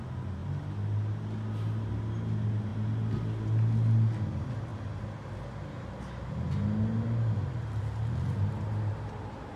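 A road vehicle's engine running, growing louder to a peak about four seconds in, then a second spell of engine sound that rises in pitch about six and a half seconds in and fades near the end.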